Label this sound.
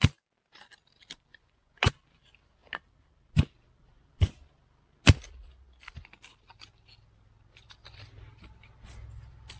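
clicks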